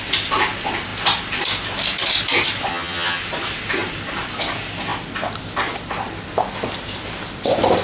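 Dogs moving about on a wooden floor, claws clicking and pattering, densest about one to two seconds in. From about seven seconds in it gets louder, with scuffling paws and dog whimpering sounds as a puppy joins in.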